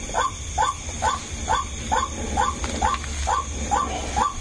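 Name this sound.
animal call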